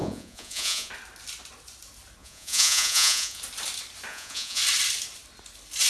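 Neoprene suspension sleeve being worked back into a plastic dog knee brace: rubbing and scraping of fabric against plastic in a few rasping bursts, with a short knock just after the start.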